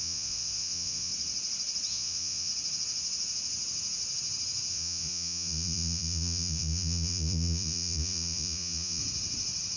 Cicadas, thunder, and a few birds on a dark Sunday afternoon in Takano Playground. It was raining very lightly, and no children playing.